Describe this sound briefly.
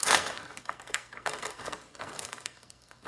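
A Paqui tortilla chip bag being pulled open by hand, its packaging crinkling in irregular bursts of rustling with short pauses between.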